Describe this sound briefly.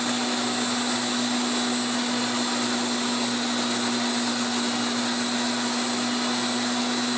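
Tool post grinder running a silicon carbide wheel through a light finishing pass on an R8 tool shank turning in the lathe: a loud, steady motor hum with a high hiss.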